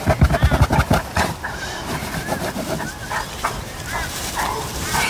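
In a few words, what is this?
dog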